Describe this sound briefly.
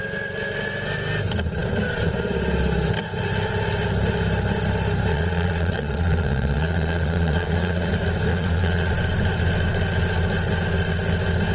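BMW R 1150 GS's air-cooled boxer twin running under way, heard close up from beside the engine.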